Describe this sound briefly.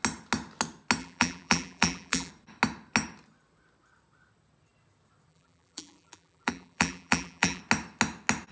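Small hammer tapping the steel pins of a butterfly knife's handle, peening them to assemble it.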